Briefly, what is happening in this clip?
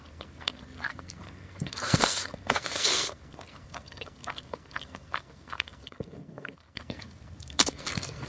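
A person eating jjajang buldak rabokki, black-bean-sauced chewy noodles and rice cakes: several loud slurps of noodles, with steady chewing and wet mouth clicks in between.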